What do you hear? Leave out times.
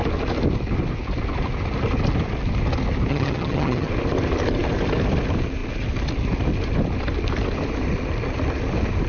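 Wind rushing over the microphone of a mountain bike riding a dirt singletrack, mixed with steady tyre noise and frequent clicks and rattles from the 2021 Giant Trance X 29 over the bumps.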